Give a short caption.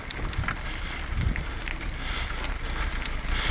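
Mountain bike riding over a dirt and gravel trail: a steady rumble of wind and vibration on the bike-borne camera's microphone, with scattered clicks and rattles from the bike and the stones under the tyres.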